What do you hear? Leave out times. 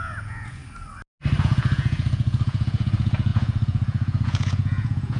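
A vehicle engine running with a rapid, even putter.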